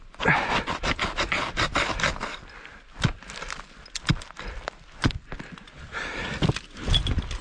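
Ice tools and crampons striking into water ice, sharp blows about one a second or slower, with scraping and crunching of ice and metal climbing gear jangling.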